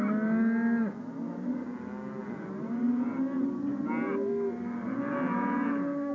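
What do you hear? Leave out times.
A herd of cattle mooing, many long overlapping moos following one another without a break.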